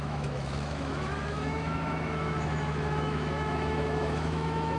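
Vintage farm tractor's engine running, its pitch rising about one and a half seconds in and then holding steady as the revs come up.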